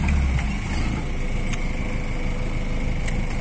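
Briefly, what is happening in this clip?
Off-road Jeep engine running slowly, heard from inside the cabin as it crawls along a rough dirt track, with a few short knocks or rattles.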